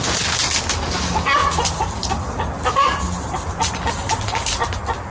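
Granules scooped by hand from a plastic coffee can and scattered onto the soil of potted cuttings, with light rattling and pattering. Short bird calls sound in the background, the loudest about two and a half seconds in.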